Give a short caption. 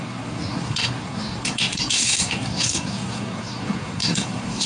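Ratchet wrench clicking in short bursts, with metal tools and bolts clinking, while the cylinder head bolts of a Honda GX110 engine are tightened.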